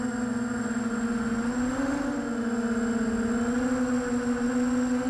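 Brushless motors and propellers of an Emax 250-size FPV racing quadcopter in flight, heard through its onboard Mobius camera's microphone: a loud, steady whine whose pitch drifts gently up and down with throttle. A thin, steady high tone runs above it.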